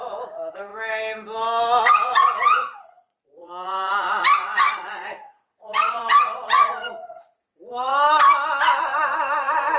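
A small white dog howling along with a woman singing with vibrato, their voices rising and wavering together in four long phrases with short breaks between.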